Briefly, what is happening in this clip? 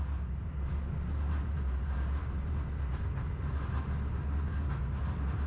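KTM-19 (71-619KT) tram running at a steady speed, heard from inside the car: a steady low rumble of wheels on the rails and running gear, with scattered clicks.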